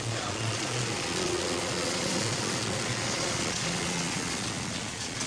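Fast typing on a computer keyboard, a rapid clatter of key clicks, over a steady background rumble.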